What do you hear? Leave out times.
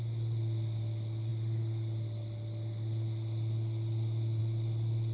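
Electric potter's wheel motor running with a steady hum while a cup spins on the wheel head.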